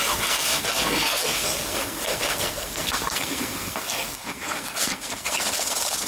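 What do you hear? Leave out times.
Small paint roller rolling paint onto wooden roof-batten workbench legs: faint, repeated rubbing strokes back and forth.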